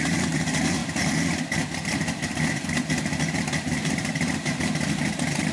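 1970 Corvette's 454 cubic-inch big-block V8 idling as it warms up, its exhaust beat pulsing slightly up and down.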